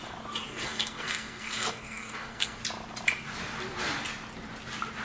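Close-miked eating of steamed littleneck clams: wet smacking and slurping mouth noises mixed with sharp little clicks of forks and clam shells, scattered irregularly over a faint steady hum.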